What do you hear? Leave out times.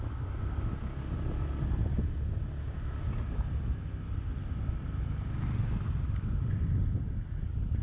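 Motorbike riding along a road.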